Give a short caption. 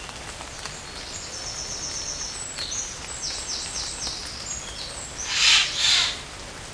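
Light rain falling steadily.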